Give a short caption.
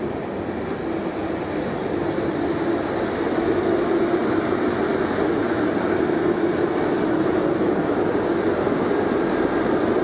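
SJ X2000 high-speed electric train moving along the platform.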